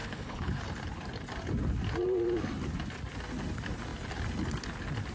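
United Dominate 611 mountain bike rolling along a rough dirt and gravel track: a steady low rumble of tyres and riding noise. A short humming note about one and a half seconds in.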